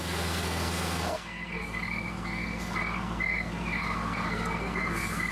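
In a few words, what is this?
boat ride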